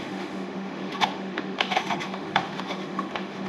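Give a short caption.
Small irregular clicks and taps of 3D-printed ASA plastic parts as a model's landing-gear leg is handled and swung at its pivot.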